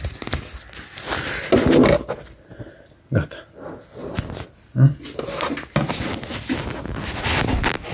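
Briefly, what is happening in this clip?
Hands handling a sewing machine and its thread: scattered light clicks and rustles.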